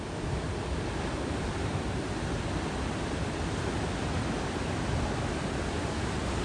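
Steady rushing roar of ocean surf breaking, mixed with wind noise, growing a little louder about half a second in.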